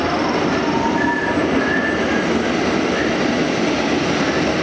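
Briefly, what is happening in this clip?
SBB Class 420 (Re 4/4 II) electric locomotive running light through the station: a steady rumble of wheels on rail, with short high wheel squeals now and then.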